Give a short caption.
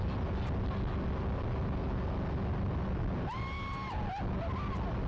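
Motorboat running at speed with heavy wind buffeting the microphone, loud and constant.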